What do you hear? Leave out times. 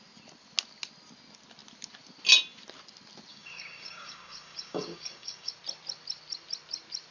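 Scattered light clinks of wooden chopsticks against a ceramic bowl and metal pot over a faint, steady high hiss.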